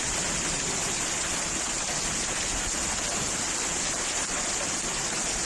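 Heavy rain downpour: a steady, even hiss of rain falling on the ground and nearby surfaces.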